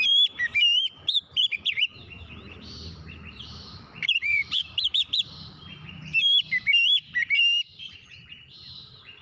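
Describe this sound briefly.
Oriental magpie-robin (kacer) singing.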